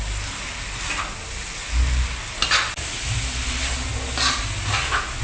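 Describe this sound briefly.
Javanese fried noodles sizzling in a hot wok as they are stir-fried with a long-handled spatula, which scrapes and knocks against the pan now and then.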